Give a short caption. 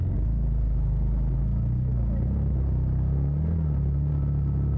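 Side-by-side UTV engine running under load as the machine drives along a dirt trail, heard from inside the cab.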